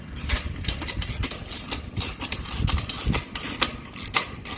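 Irregular metal clicks and knocks of a steel mesh hitch-mount cargo carrier's mounting plate and hardware being handled and fitted together.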